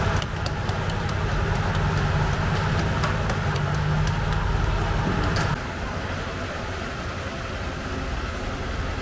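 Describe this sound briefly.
Steady low hum of bakery machinery, with scattered clicks and knocks of the work.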